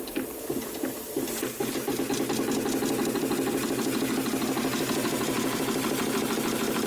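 Märklin 4147/11 live-steam ship's engine running and driving a dynamo, its exhaust chuffing and mechanism clattering in a fast, even rhythm. About one and a half seconds in it picks up speed and gets louder, then runs on steadily faster.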